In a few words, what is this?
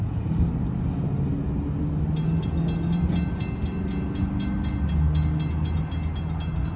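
crossing bell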